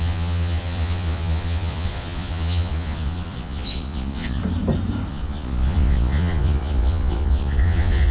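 Small birds chirping in the background over a low steady rumble. Near the end, a knife cuts through a cucumber onto a wooden cutting board.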